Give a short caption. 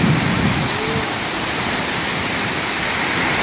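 Sea surf washing onto a beach: a steady rushing noise.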